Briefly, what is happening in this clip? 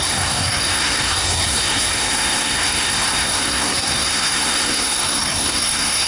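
Electric GAUI 550 RC helicopter spooling up.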